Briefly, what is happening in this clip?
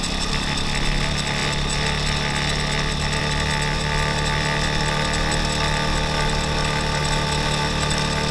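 All-wheel-drive 2x2 motorcycle's engine running while riding along a gravel dirt road, with a fluttering low rumble of wind on the microphone.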